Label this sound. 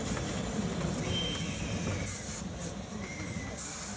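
steam locomotive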